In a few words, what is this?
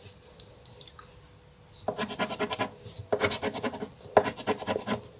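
scratch card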